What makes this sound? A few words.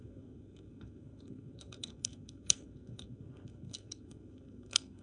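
Lego pieces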